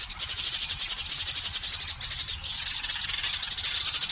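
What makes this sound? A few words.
sparrow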